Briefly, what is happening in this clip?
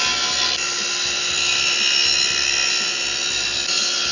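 Stationary power tool running steadily while cutting a dado into solid oak table-leg pieces: a constant motor whine with cutting noise, holding one pitch throughout.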